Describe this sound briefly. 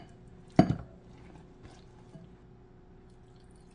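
Kitchen knife chopping green onion on a wooden cutting board.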